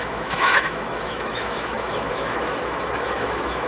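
Spatula scraping leftover shortening and fried bits out of a cast iron pan: a few short scrapes in the first second, then fainter.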